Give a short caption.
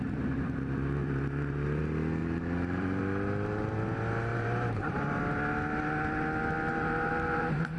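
Kawasaki Z1000 inline-four running through a 4-into-1 exhaust, heard from the saddle with wind noise.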